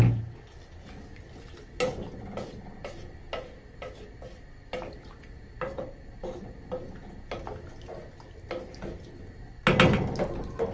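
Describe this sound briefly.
Wooden spoon stirring cubed butternut squash and carrots in water in an aluminium pot, with scattered knocks and scrapes of the spoon against the pot.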